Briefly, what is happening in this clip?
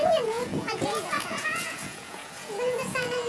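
Children's voices in play.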